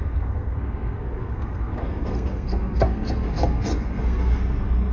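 A steady low rumble, with a few light clicks and ticks about two to four seconds in as small parts are handled on the work mat.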